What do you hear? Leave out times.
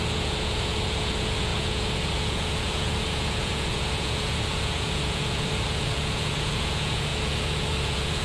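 Cessna 172's piston engine and propeller droning steadily in cruise flight, with the rush of airflow.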